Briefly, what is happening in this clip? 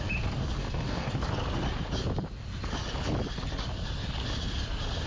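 Wind buffeting the microphone over a steady low rumble.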